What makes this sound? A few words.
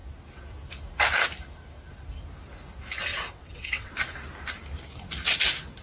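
footsteps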